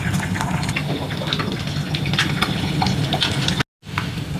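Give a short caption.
Close-up mouth sounds of someone eating chilli-oil noodles: a string of small irregular chewing clicks.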